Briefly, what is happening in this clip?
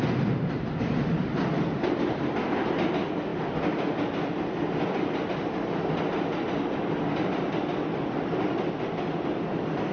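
R188 subway train running into the station past the platform.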